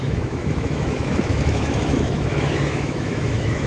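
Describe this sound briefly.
Steady rumble of wind buffeting the microphone of a moving bicycle, mixed with road and light traffic noise.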